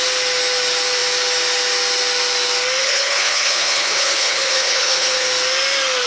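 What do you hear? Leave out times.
Corded angle grinder grinding into the steel door hinge of a Jeep Cherokee. A few metal clinks come first.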